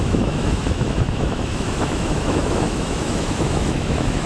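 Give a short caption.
Heavy storm surf from a cyclone swell, breaking and churning white over a rocky shore, with wind buffeting the microphone. It is a loud, steady rumble with no single crash standing out.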